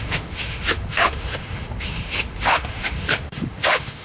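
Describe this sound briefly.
Steel hand trowel scraping and spreading cement mortar over brickwork.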